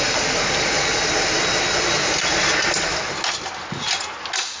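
PAZ-32053 bus engine idling steadily, then cutting out about three seconds in. A few sharp clicks and keys jangling follow.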